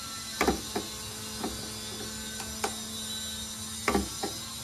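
Plastic-and-metal clicks of a TVS Ntorq scooter's fuel-tank cap and its key lock being worked with a new key: a loud double click about half a second in, a few lighter clicks, and another loud double click around four seconds in. A steady low hum runs underneath.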